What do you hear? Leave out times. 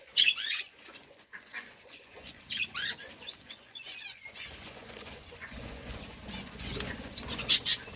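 Budgerigars chirping and chattering in many short, high calls, mixed with quick wing flutters and clicks.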